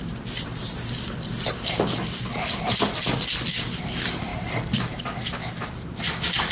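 Sprinkles rattling inside a round plastic multi-compartment sprinkle shaker as it is shaken, at about four shakes a second. The shaking starts about one and a half seconds in, pauses briefly, and picks up again near the end.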